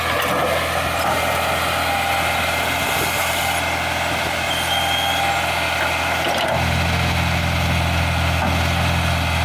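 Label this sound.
loader engine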